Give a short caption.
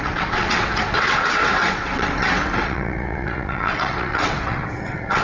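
Mini excavator's diesel engine running steadily while its bucket digs into rubble and soil, with repeated sharp clanks, knocks and scraping from the bucket on debris.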